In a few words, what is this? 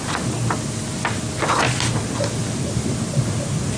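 cough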